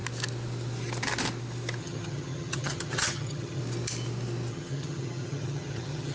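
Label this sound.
rifle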